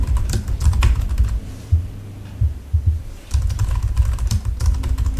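Typing on a computer keyboard: quick runs of keystrokes, with a short lull in the middle before a second run of typing.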